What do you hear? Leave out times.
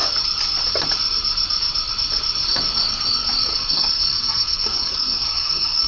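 Crickets chirping in a steady, rapid, high-pitched trill, with a few faint knocks and rustles scattered through.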